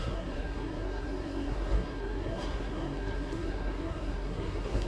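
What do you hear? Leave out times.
Steady low rumble of a dark-ride train carriage on its journey, with a constant hum over it and a few faint clicks.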